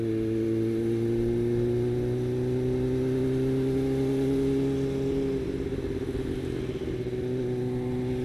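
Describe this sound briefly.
Kawasaki Ninja ZX-25R's 250 cc inline-four engine through a Best3 aftermarket exhaust, ridden at part throttle.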